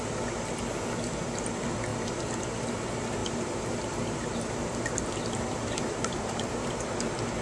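Water from a birdbath fountain trickling steadily down into its basin, with scattered small drips.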